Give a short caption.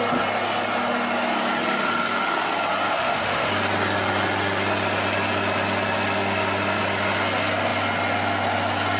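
Royal Commercial 18-inch upright vacuum cleaner running steadily as it is pushed over scattered junk on carpet.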